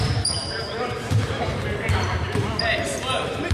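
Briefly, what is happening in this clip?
A basketball dribbling and bouncing on a hardwood gym floor during a game, with players' indistinct shouts and calls across the large gymnasium.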